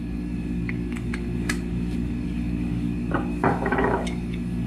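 Bottles being handled and set down on a stone countertop: light knocks and clicks, with a louder clatter about three and a half seconds in, over a steady low hum.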